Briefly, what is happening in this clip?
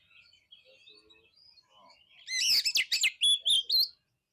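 Oriental magpie-robin (kacer) singing vigorously.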